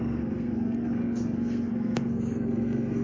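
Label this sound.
bus engine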